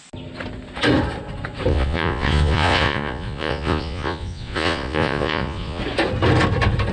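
Steel band blade of a portable bandsaw mill being worked off its wheels by gloved hands: a run of irregular clanks, clicks and scrapes of the blade against the wheels and housing.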